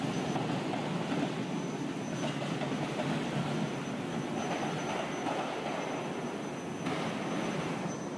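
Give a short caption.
Steady loud industrial running noise of a steel-mill induction billet heating line and its roller conveyors, with a thin high whine throughout.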